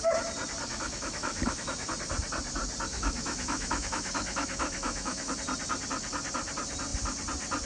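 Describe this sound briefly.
A dog panting rapidly and evenly, mouth open.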